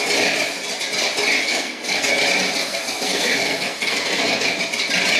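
Ford Galaxie engine idling steadily with a rattle, running after a start on a borrowed truck battery.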